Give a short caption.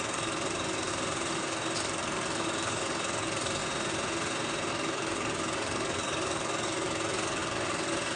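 Film projector running steadily: an even mechanical whirr with several steady tones in it, unchanged throughout.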